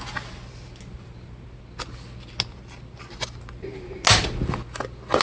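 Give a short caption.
Thin plastic deli cup lid being worked and pried off by hand: scattered sharp plastic clicks and snaps.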